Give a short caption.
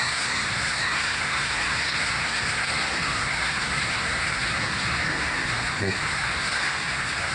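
Steady outdoor background hiss.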